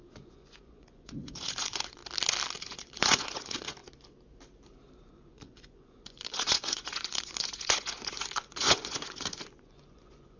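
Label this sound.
card pack wrapper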